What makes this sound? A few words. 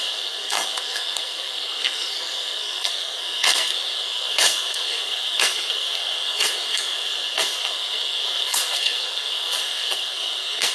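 tool strikes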